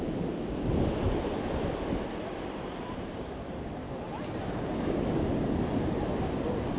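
Sea waves washing onto a beach, mixed with wind buffeting the microphone; the surf swells about a second in and again near the end.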